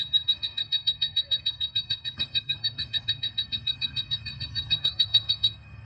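UNI-T UT387E wall scanner beeping rapidly, about eight short high beeps a second, as it detects a target in the wall with its signal bar at maximum. The beeping stops near the end.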